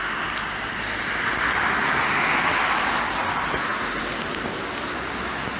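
A car driving past, its tyre noise swelling to a peak about two seconds in and fading again over steady traffic noise.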